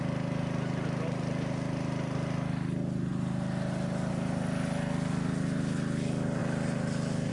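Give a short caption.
Small gasoline engine of a portable fire pump running steadily at constant speed, driving water through the fire hoses.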